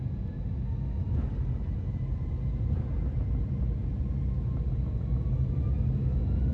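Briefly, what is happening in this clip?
Cabin noise inside an Airbus A320 taxiing: a steady low rumble with a thin constant whine.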